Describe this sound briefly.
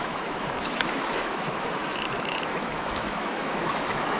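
Fast river current rushing steadily, a constant wash of moving water.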